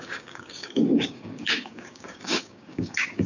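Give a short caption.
A person chewing mouthfuls of rice and mutton eaten by hand: many short mouth clicks at an irregular pace, with a few louder low thumps.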